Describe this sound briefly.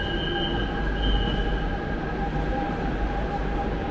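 Subway train standing at an underground station platform, with a steady low rumble and a faint steady whine.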